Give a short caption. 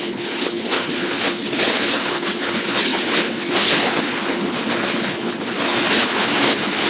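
Plastic bag of sliced sandwich bread rustling and crinkling as it is opened and slices are pulled out.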